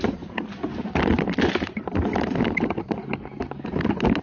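Footsteps and scuffing across a concrete garage floor with handheld-camera handling noise: a string of irregular knocks and scrapes, loudest about a second in.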